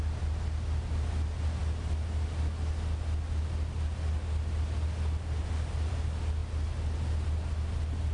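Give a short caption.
Passenger ferry's engine drone, a steady low hum, with its wake churning and foaming below and wind buffeting the microphone.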